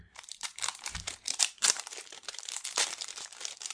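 Cellophane wrapper being pulled off a sealed deck of playing cards, crinkling and crackling all through, with a dull bump of handling near the start and another about a second in.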